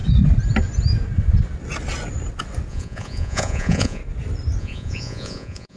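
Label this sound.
plastic bag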